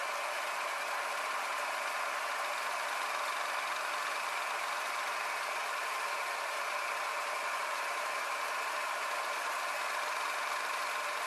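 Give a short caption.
Milling machine spindle running with an end mill cutting a slot in a metal plate as the table feeds the cut across; a steady, even machining whine.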